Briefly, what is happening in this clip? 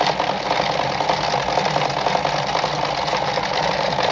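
Mercedes 340FB domestic sewing machine running steadily at speed, stitching a decorative pattern stitch.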